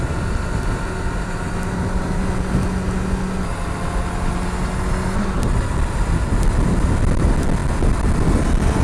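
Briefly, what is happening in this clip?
Heavy wind buffeting on the microphone over a sport motorcycle's engine at road speed.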